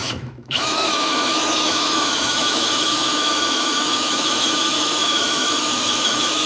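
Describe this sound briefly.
Milwaukee cordless drill driving a hole saw through a wooden track plate: a couple of short bursts.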